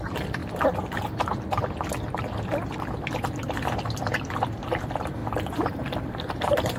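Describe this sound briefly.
Puppies lapping water from a plastic bucket: many quick, irregular wet clicks and splashes.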